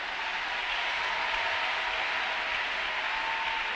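Large congregation applauding, a steady clapping that has built up just before.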